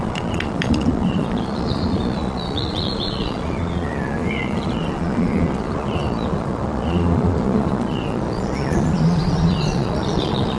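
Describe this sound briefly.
Small birds chirping and trilling continuously.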